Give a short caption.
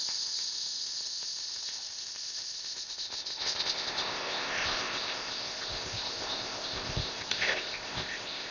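Insects buzzing steadily in the forest.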